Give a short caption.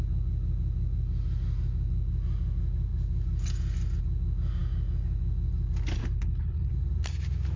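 1986 Cadillac Fleetwood Brougham V8 running just after a quick start, heard from inside the cabin as a steady low hum.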